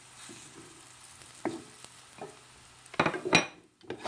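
Seitan meatballs sizzling in hot oil in a frying pan, with a wooden spoon knocking and scraping as it pushes them around. About three seconds in comes a louder burst of clatter and sizzle, which breaks off briefly and then resumes.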